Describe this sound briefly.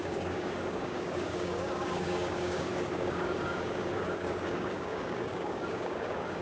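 Motorboat engine running steadily.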